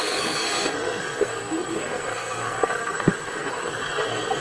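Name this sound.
scuba breathing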